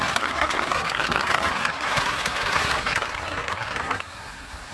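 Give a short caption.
Steady road and wind noise of a moving car: tyre rumble with air rushing past.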